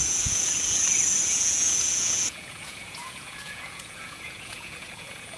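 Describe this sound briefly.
Loud steady high-pitched buzzing of insects.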